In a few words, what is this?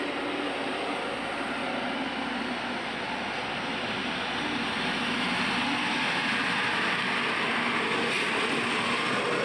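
wheel loader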